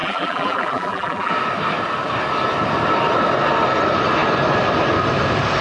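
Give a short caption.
Airliner on landing approach passing close by.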